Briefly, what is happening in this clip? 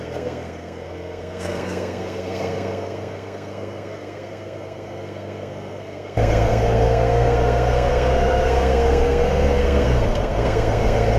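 Motorcycle engine running under way.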